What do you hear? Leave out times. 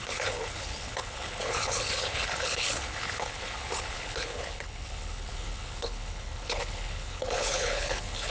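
Diced potatoes sizzling in hot oil in a frying pan, while a metal ladle stirs them and clinks against the pan a dozen or so times.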